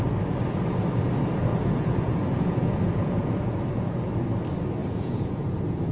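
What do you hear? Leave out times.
A car being driven on the road, heard from inside the cabin.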